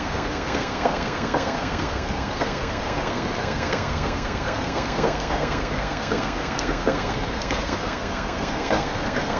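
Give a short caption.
Steady rain falling: a dense, even hiss with many individual drops hitting close by.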